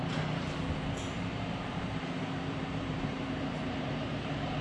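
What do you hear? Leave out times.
A machine running steadily: an even low hum holding one pitch.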